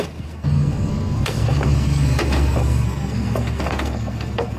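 Sharp plastic clicks and knocks as an air filter housing is unclipped and lifted out of an engine bay, over a steady low rumble like a vehicle engine running that starts under a second in.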